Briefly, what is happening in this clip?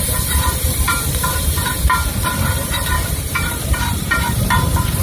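Butter and oil sizzling with red chillies on a large flat iron tawa as a tadka is fried.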